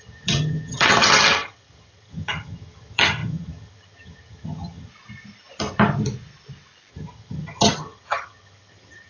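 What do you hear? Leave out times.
Plastic K'nex construction pieces clicking and clattering as they are handled and snapped together.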